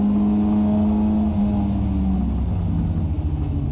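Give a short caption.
Race car engine heard from inside the caged cabin, running hard through a lap.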